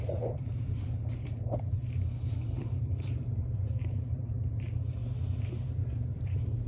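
Week-old French bulldog puppies nursing: small grunts and scattered suckling clicks over a steady low hum.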